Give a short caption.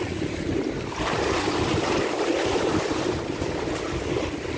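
Sea waves washing against a rock breakwater, rising and falling in several louder surges, with wind buffeting the microphone.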